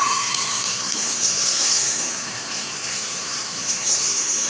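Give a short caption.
Forest ambience of birds: high-pitched rapid trills in repeated short bouts.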